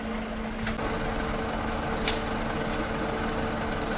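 Heavy truck diesel engine running steadily, its note stepping up to a higher steady pitch about a second in. Two sharp knocks sound over it.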